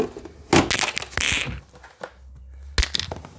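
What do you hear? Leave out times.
Handling noises as parts are taken out of their packaging: a scatter of sharp knocks and clicks.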